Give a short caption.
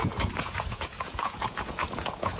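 Hooves of Haflinger horses clip-clopping on a paved road in a steady run of hoofbeats, heard from on horseback.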